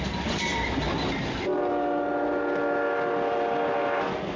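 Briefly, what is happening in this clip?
Diesel passenger trains passing, their locomotive horns sounding several times: a short blast.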